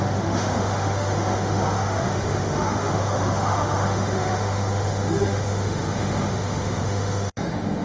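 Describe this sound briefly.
Steady low hum of room ventilation with indistinct voices in the background.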